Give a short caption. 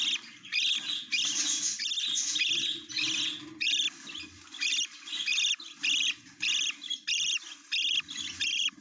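A brood of budgerigar chicks in a nest box calling together.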